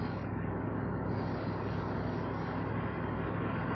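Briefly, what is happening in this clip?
Car cabin noise while driving.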